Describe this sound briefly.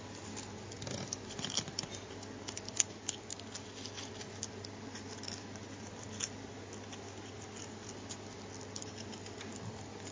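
Lotte Xylitol gum's foil wrapper being creased and pinched between fingertips while folded into a tiny origami boat: scattered small crinkles and clicks over a steady low hum.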